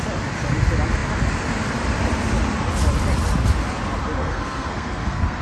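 Outdoor rumble of road traffic passing on a street, mixed with wind buffeting the microphone, with faint voices.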